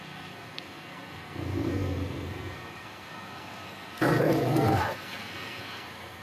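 A Rottweiler growls low for about a second, then gives one loud, sudden bark about three and a half seconds in.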